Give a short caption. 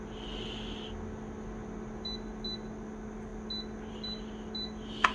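Konica Minolta multifunction copier: short touchscreen key beeps over its steady idle hum.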